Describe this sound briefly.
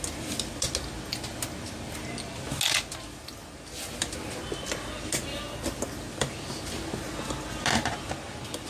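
Long screwdriver working the screws out of an electric fan's motor mount: scattered small clicks of metal on metal and plastic.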